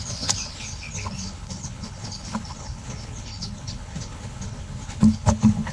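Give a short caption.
Outdoor ambience of insects and birds: a steady run of rapid, high chirping pulses with a few higher bird-like chirps.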